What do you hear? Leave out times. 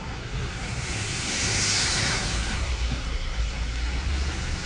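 Car driving on a snowy city street.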